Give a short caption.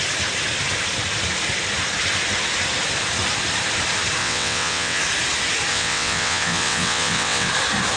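LMS 4F 0-6-0 steam locomotive No. 43924 approaching with a train.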